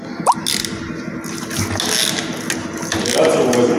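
Ratchet wrench on the crankshaft pulley bolt turning an engine over by hand: scattered clicks of the ratchet and metal, with a short rising squeak about half a second in, the loudest sound.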